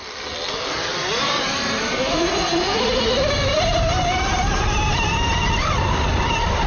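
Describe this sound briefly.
Electric dirt bike accelerating hard.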